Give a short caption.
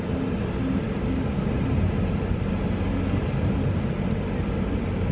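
Motorboat under way: its engine running steadily under a loud, even rush of wind and water.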